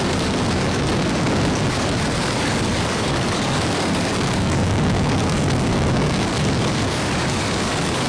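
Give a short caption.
Wind buffeting a camera microphone, boosted until the audio is heavily clipped and distorted: a loud, steady rushing noise with no letup.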